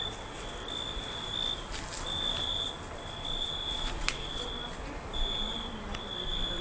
Staré Mesto, Slovenská republika - true crickets
Cvrčky u Susedov na dvore
Bratislava, Slovakia